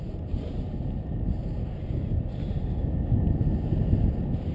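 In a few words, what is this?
wind noise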